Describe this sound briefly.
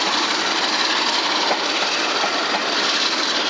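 British Rail Class 47 diesel locomotives running under power as they haul passenger trains past, the engine noise mixed with the rumble of the coaches on the rails.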